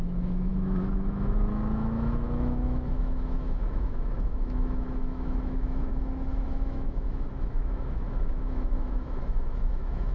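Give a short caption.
2015 Corvette Z06's supercharged 6.2-litre V8 heard from inside the cabin while lapping in third gear.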